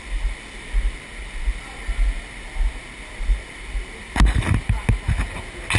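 Steady rush of an underground stream in a limestone cave, with a few sharp knocks about four and a half seconds in and a short, louder clatter near the end.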